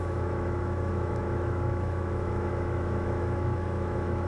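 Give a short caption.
Steady background hum made of several level tones over a low drone, unchanging throughout.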